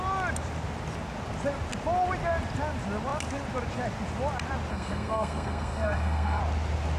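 Indistinct voice talking faintly in short phrases, with four sharp clicks spread through it and a steady low rumble underneath that grows stronger near the end.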